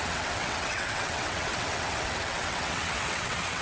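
Steady rain falling on a puddle and wet grass, an even hiss of drops.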